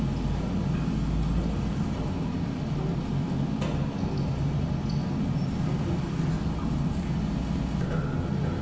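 Steady low hum of a freezer's refrigeration unit running, with a faint click about four seconds in.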